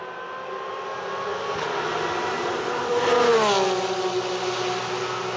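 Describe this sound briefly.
Race car on a wet track accelerating toward the listener, its engine note rising.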